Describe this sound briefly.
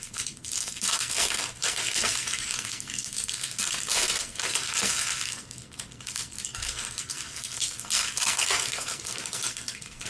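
Trading-card pack wrappers being torn open and crinkled by hand.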